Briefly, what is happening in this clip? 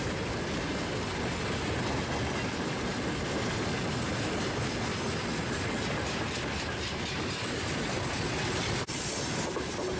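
Freight train of open gondola wagons rolling past close by, wheels clattering over the rail joints with some wheel squeal.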